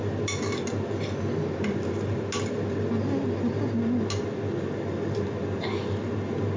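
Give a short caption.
Metal cookware clinking and knocking now and then, about eight to ten short strikes as pots, lids and utensils are handled, over a steady low hum.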